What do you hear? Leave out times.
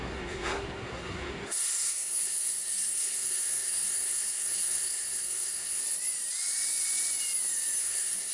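Angle grinder grinding down the steel of an old Craftsman ratchet held in a vise.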